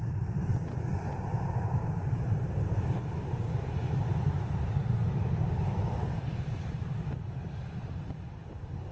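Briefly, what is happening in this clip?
Airliner engines running at an airport.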